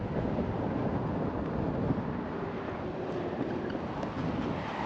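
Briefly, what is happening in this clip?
Wind noise on the microphone while riding a Begode Master V4 electric unicycle, with the steady rumble of its tyre and motor on the road beneath.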